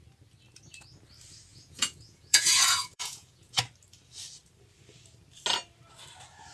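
Metal spatula scraping and clinking against a tawa as a paratha is turned: a sharp clink about one and a half seconds in, a loud scrape just after, then two more clinks.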